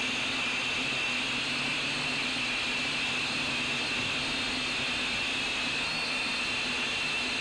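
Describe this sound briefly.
Loud, steady wind noise rushing over the camera's microphone, with a faint steady hum under it.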